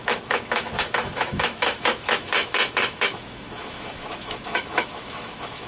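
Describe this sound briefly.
Domed bristle scumbler brush scrubbed in small circles on canvas, laying in a white acrylic cloud.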